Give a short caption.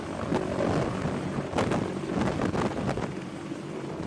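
CH-53E Super Stallion heavy-lift helicopter's rotors and turbine engines running.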